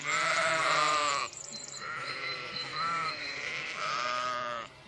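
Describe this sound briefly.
A flock of sheep bleating, many overlapping wavering baas one after another with short gaps between them.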